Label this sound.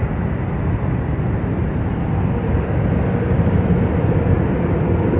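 engine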